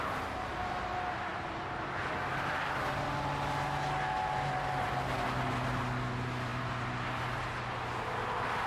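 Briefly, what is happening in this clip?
Dense autobahn traffic.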